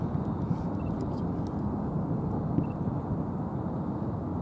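Steady low rumbling background noise, with one sharp click a little past halfway.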